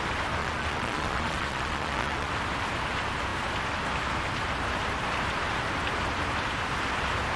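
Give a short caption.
Steady rain falling on a barn roof, an even hiss.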